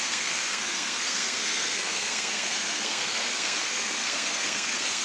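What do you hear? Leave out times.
Waterfall: water falling and rushing in a steady, even hiss.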